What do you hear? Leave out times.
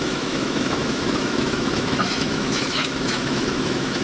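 Dairy milking shed machinery running steadily during milking.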